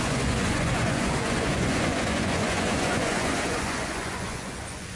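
Ocean surf: a wave breaking and its foam washing up the beach, a steady rush that eases off over the last couple of seconds.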